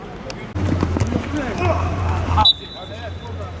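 Players' voices calling out on the pitch, then a referee's whistle blown once in a single steady note lasting about a second, near the end, for a foul.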